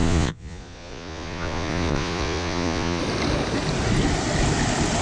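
Water of a small stream running, with wind noise on the microphone. The sound drops suddenly about half a second in and builds back up over the next second, with one sharp click about two seconds in.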